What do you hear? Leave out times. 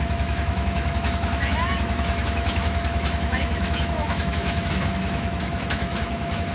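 Electric inflation blower of a bounce house running steadily, a low drone with a thin steady whine over it, heard from inside the inflatable.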